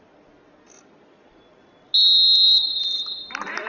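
Referee's whistle: one long, high blast about halfway in, loud at first and then weaker, signalling the kneeling players to stand. Voices start up just before the end.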